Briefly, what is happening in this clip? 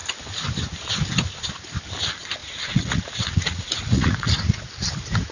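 Footsteps on a dirt-and-gravel road, each step a low thud with a light crunch, coming in uneven groups as the walker goes along.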